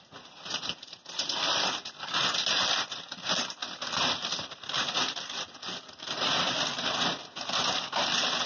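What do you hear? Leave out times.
Plastic packaging wrap crinkling and crackling as gaming-chair parts are unwrapped, with scattered knocks and clicks of the parts being handled.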